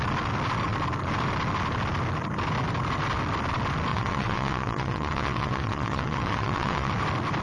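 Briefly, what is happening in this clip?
Loud, steady rush of wind and vibration on the camera's microphone as a mountain bike descends a gravel forest track, with faint clicks and rattles from the bike over the stones.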